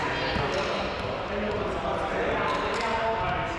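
Indistinct players' voices echoing in a large sports hall, with a few sharp knocks of a volleyball bouncing on the court floor.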